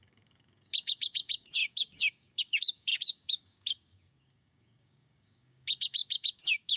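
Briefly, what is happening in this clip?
Orange-headed thrush (anis merah) singing.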